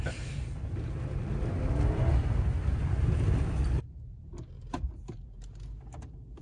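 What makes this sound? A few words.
truck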